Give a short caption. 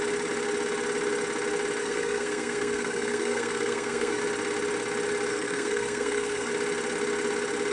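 Film projector running with a steady motor hum at one unchanging pitch and a light mechanical chatter, even and unvarying throughout.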